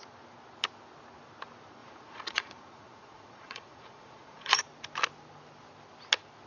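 A scoped hunting rifle being handled: a scattered series of sharp clicks and small knocks, the loudest a close double click about halfway through.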